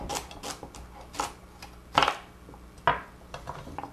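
Kitchen knife chopping a celery stalk on a wooden cutting board: about five or six sharp, irregular chops, the loudest about two seconds in.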